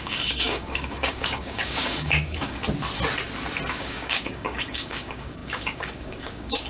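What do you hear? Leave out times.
Close-miked biting and chewing of a smoked chicken leg: many short, irregular clicks and crackles of mouth and tearing meat.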